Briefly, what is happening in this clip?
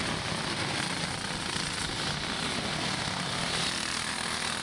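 Small racing kart engines buzzing as several karts run on a dirt oval. The sound swells and eases a few times.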